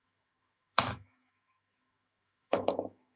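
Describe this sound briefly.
A few short, separate noises picked up by a laptop microphone on a video call.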